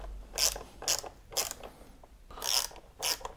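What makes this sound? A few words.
ratchet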